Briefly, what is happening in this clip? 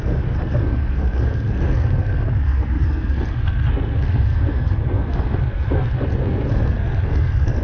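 Wind buffeting the microphone of a handlebar-mounted camera on a moving road bike, a steady low rumble.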